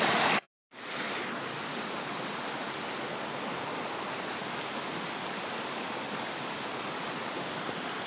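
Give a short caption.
Steady rushing of river water over rocks.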